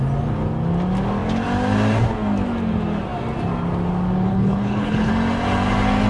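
Volvo S60R's turbocharged five-cylinder engine, fitted with a bigger turbo, pulling hard under full throttle and heard from inside the cabin. The revs climb, dip at a gear change about two seconds in, then climb again until another dip near the end.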